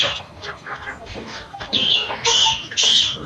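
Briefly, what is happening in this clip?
Aseel chickens clucking, a string of short, high calls in quick succession.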